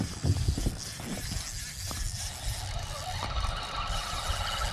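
Fishing gear being handled while a hooked fish is reeled in: low knocks and thuds with a few sharp clicks, then a faint steady whine from about three and a half seconds in.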